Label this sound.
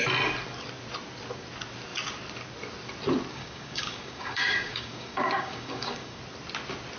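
cutlery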